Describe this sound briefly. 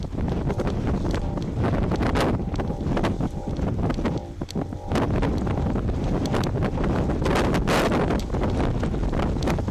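Wind buffeting the camera's microphone.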